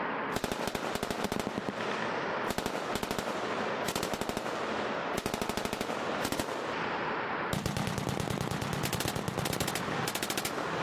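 M249 light machine guns firing 5.56 mm rounds in short automatic bursts, one after another, with a longer string of fire past the middle.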